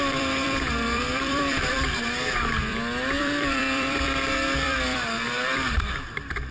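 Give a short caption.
Snowmobile engine running under throttle as the sled rides down through deep snow, its pitch dipping and rising several times with the throttle.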